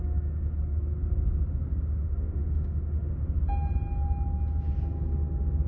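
Car cabin road noise: a steady low rumble from the moving car, with two faint held high tones, one at the start and one about three and a half seconds in.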